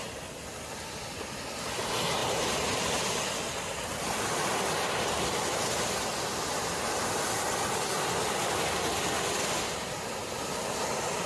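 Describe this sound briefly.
Small waves breaking and washing up a sandy beach.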